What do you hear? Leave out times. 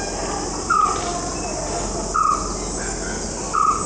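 Outdoor insect chorus, a steady high-pitched trilling.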